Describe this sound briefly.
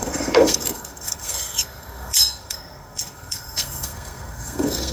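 Crowberries tipped from a stainless steel bowl into a metal cup.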